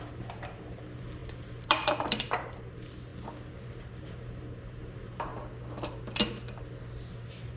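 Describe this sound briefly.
Impact wrench with a 2-3/4-inch impact socket hammering on the large countershaft nut of an IH 1066 transmission.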